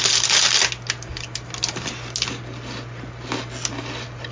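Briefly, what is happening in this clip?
Computer keyboard typing, its keys clicking.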